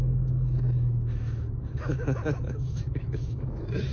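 Car engine and road rumble heard inside the cabin while driving, with a steady low hum that drops away about a second in. A man's voice comes in about halfway, and he laughs near the end.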